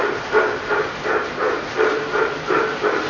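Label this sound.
model train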